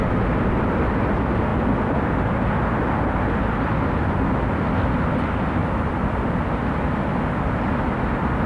Campolide, Portugal - Moinho das 3 Cruzes
Recorder in Lisbon. Between the city mess and the green mountain o Monsanto.